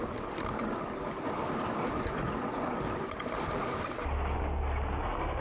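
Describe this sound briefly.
Traxxas TRX4 scale RC crawler driving over dirt and grass: a steady rough rumble of drivetrain and tyres with a few sharp knocks.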